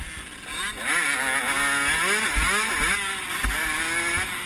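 KTM motocross bike's engine revving hard and dropping back over and over as it accelerates and shifts along the track. Several sharp thumps come from the bike hitting bumps, the loudest about two and a half seconds in.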